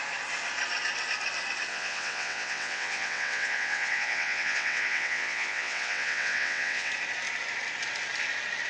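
HO scale model freight train led by a Santa Fe F7A locomotive running along the track: a steady whir of the locomotive's motor and gears, with a light rattle of the cars and scattered faint ticks from the wheels on the rails.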